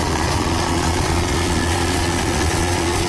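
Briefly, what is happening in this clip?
Electrogas welding arc burning on thick steel plate: a steady crackling hiss with a constant hum underneath.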